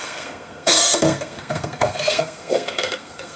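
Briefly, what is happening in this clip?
Clinks, knocks and a scrape from soap-making utensils: a stick blender set down in a stainless steel jug and a metal spoon knocking against plastic containers.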